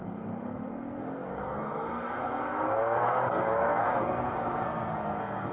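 MV Agusta Brutale Rosso 800's three-cylinder engine accelerating, heard from on the bike: its note rises steadily in pitch for about three seconds to its loudest point, then eases off when the throttle closes, with wind rushing past.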